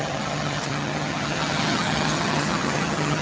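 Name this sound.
traffic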